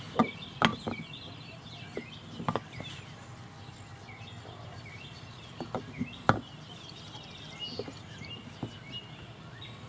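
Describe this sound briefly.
Scattered light clicks and knocks of steel parts and a steel punch against an M1 carbine trigger housing as the trigger pin is pushed out.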